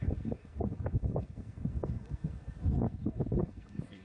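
Wind buffeting a phone's microphone: irregular rumbling gusts, loudest about three seconds in.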